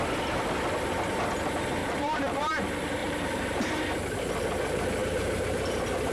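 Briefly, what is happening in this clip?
Engine of an old vintage truck idling steadily, with voices over it.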